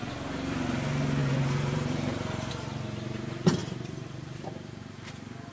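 A small engine running, growing louder to a peak about a second in and then fading, with one sharp knock midway.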